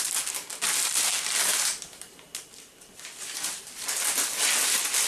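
Plastic shopping bag and plastic food packets crinkling and rustling as they are handled: two bursts of about a second each near the start, a lull, then longer rustling from about four seconds in.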